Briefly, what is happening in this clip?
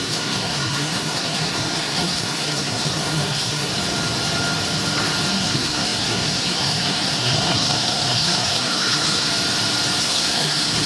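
Serra ME 110 band sawmill sawing a frozen log: the machine runs steadily and the blade cuts through the wood with a loud, even hiss.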